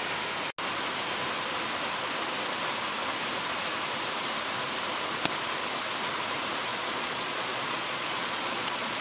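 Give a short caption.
Steady rushing of a rocky river or stream, an even unbroken wash of water noise, with a few faint clicks.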